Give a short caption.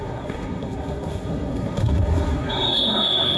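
A dull thud.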